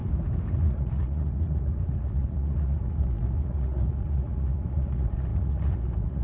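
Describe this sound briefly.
Jet airliner cabin noise while taxiing: a steady, loud rumble of the engines and airframe.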